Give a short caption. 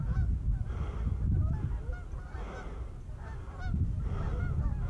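A flock of Canada geese honking, many calls overlapping without a break, over a steady low rumble on the microphone.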